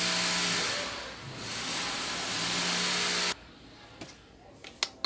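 A power drill running steadily with a whine, dipping briefly about one and a half seconds in and then stopping abruptly about three and a half seconds in. A few sharp clicks and a short beep follow near the end as the diffuser's light is switched on.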